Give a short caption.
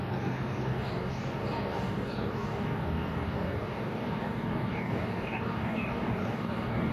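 Mobile crane's diesel engine running steadily at a low drone.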